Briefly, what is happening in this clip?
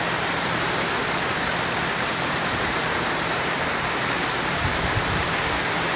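Steady rain falling on a wet paved driveway and a parked car.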